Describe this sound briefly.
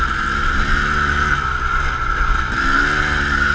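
KTM 250 dirt bike engine, heard on board, revving up and falling back again and again as the rider works the throttle along the trail. A steady hiss and a low rumble run under it.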